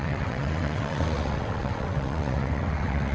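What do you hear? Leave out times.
Straight-piped 3.5-litre V6 of a 2006 Infiniti M35 running with a steady low exhaust note as the car pulls slowly forward at low revs.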